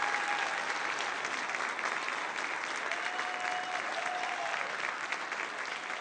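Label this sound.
audience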